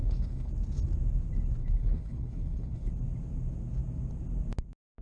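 Steady low rumble of a car's engine and tyres on the road, heard from inside the cabin while driving. There is a short hiss just after the start. Near the end a couple of clicks come, then the sound cuts out for a moment before the rumble resumes.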